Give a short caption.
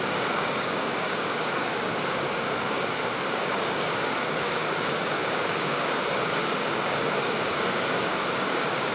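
Steady rain falling on tiled roofs and trees: an even hiss that keeps the same level throughout, with no single drops or gusts standing out.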